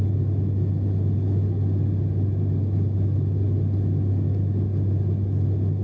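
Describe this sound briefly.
Cabin noise of an ATR 72 turboprop airliner in flight, heard from a window seat beside the propeller: a loud, steady low propeller drone with a faint high whine, unchanging throughout.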